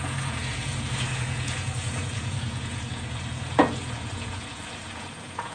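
Thick chicken bhuna gravy sizzling in a non-stick kadai over a gas flame while a wooden spatula stirs it, with one knock of the spatula against the pan about three and a half seconds in.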